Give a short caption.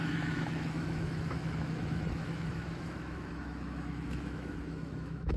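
A Ram 5500's 6.7 Cummins diesel running steadily.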